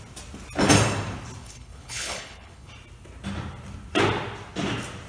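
Tools being put away: a handful of separate knocks and clunks, the loudest about a second in.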